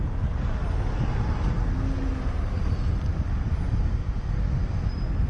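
Wind rumbling steadily on a moving action camera's microphone, with road traffic noise mixed in.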